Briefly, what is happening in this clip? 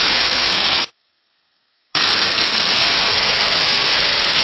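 Loud, steady static hiss like white noise in place of the soundtrack.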